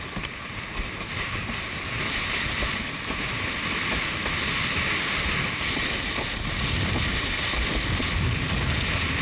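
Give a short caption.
Rushing water and wind buffeting the microphone as a windsurf board planes across choppy water, with spray hissing off the hull.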